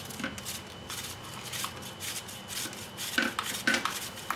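A partly peeled cucumber being grated on a flat handheld metal grater, rasping strokes about twice a second.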